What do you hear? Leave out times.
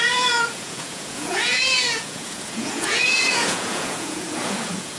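An old black domestic cat meowing over and over.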